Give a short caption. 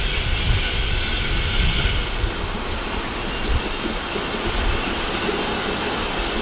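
Narrow-gauge steam train running on the Isle of Man Steam Railway, a steady rumble of the locomotive and its carriages rolling along the track.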